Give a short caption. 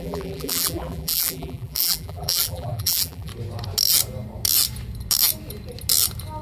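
Shimano Spheros SW spinning reel's front drag knob being turned.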